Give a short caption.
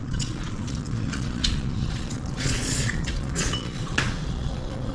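Spoons and forks clinking and scraping on plates during a meal, in scattered short clicks over a low steady hum.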